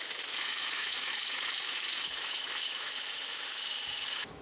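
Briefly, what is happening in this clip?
Bakery kitchen work.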